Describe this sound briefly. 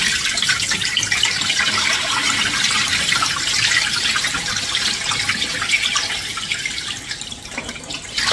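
Tap water running and splashing into a stainless steel kitchen sink as chunks of raw goat meat are rinsed by hand in a plastic tub.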